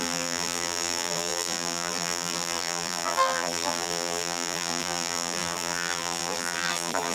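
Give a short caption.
Evening farmyard ambience.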